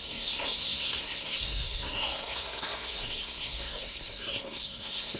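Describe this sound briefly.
Dense, steady chatter of many caged songbirds in a pet shop, chirping and twittering all at once.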